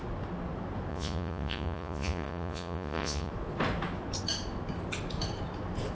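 Chopsticks and a metal spoon clicking against a ceramic soup bowl while eating noodle soup: a string of light clicks, with two sharper knocks about two and a half and three and a half seconds in, over a low steady hum.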